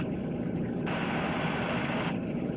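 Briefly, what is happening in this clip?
Steady low rumble of a transit bus engine and traffic, with a faint steady high whine.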